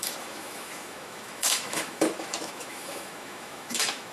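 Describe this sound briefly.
Small clicks and light taps from hands working parts on a laptop's LCD back cover.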